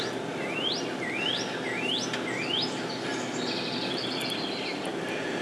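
A songbird singing: five quick rising whistles about half a second apart, then a higher, thin trill, over a low steady outdoor background.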